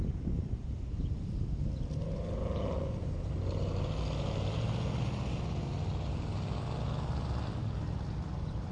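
Car engine running low and steady as the car slows and comes to a stop, then idling, with road and wind noise; a brief wavering tone about one and a half to two and a half seconds in.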